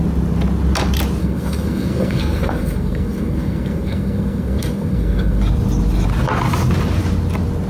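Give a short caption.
Small screwdriver working a screw into a laptop's bottom case: scattered faint clicks and ticks of the tool and hands on the case.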